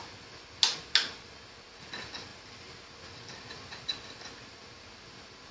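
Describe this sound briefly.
Two pairs of sharp clicks from a Weller 240/325-watt soldering gun's trigger as it is switched on and off during soldering.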